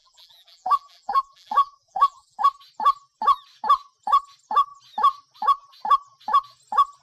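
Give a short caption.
White-breasted waterhen calling.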